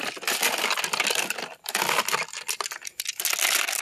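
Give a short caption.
Water splashing and sloshing as tumbled stones are swished in a bucket to rinse off the polish, with scattered clicks of stones dropped into a plastic colander.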